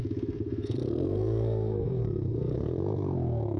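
Pit bike engine idling with a pulsing beat, then revved up and back down twice, settling back to idle near the end.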